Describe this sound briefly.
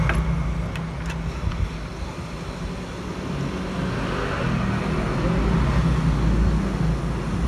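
Road traffic rumbling past, swelling and fading as vehicles go by.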